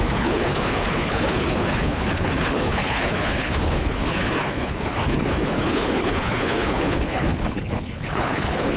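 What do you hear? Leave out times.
Wind rushing over the microphone of a camera carried by a skier running down a groomed piste, mixed with the skis sliding over packed snow, swelling and easing slightly through the turns.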